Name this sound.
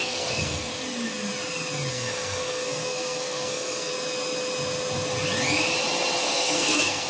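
power tool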